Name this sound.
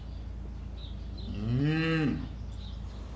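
cow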